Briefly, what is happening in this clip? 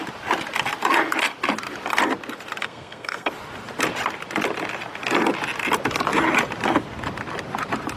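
Hands working a plastic trim piece into place, with scattered clicks, knocks and rattles of plastic and small hardware.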